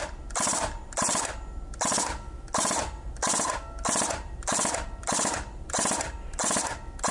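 Airsoft electric gun (AEG) gearbox with its stock motor, switched by a Perun AB++ MOSFET, dry-firing short three-round bursts over and over, about one burst every two-thirds of a second. Each burst cuts off sharply, with the MOSFET's active braking set to full and stopping the motor at once.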